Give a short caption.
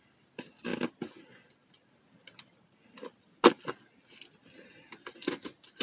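A cardboard box being handled and pulled open by hand: irregular clicks, knocks and rustling.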